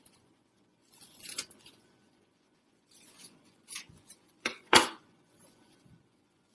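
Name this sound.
scissors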